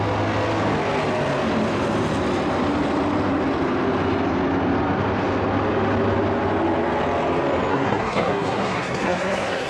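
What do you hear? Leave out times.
Dirt-track race trucks running at speed around the oval, several engines heard at once as a loud, steady, overlapping engine noise.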